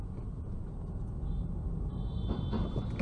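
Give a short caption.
Steady road and engine rumble from inside a moving car, a brief high squeal.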